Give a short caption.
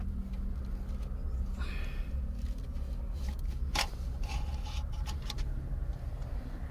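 Maruti Suzuki Eeco's engine oil dipstick being pulled out of its tube: a scratchy rustle.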